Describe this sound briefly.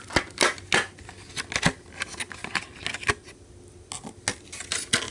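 Clear plastic blister pack being pulled apart from its card backing by hand.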